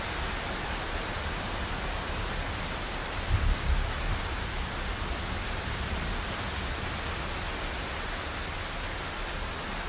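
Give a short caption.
Thunderstorm: steady rain hiss under rolling thunder.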